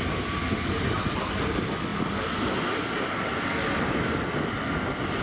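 Euro Cargo Rail Class 247 (Vossloh Euro 4000) diesel locomotive pulling a tanker train away at full power, its EMD V16 two-stroke engine working hard with a steady loud beat.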